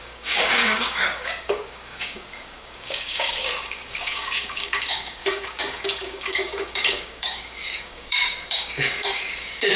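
A spoon scraping and knocking against a bowl as food is scooped out into a blender jar. The sharp clinks come thick and irregular in the second half.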